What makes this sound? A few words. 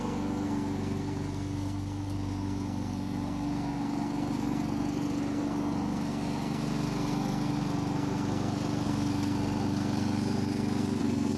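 lawn mower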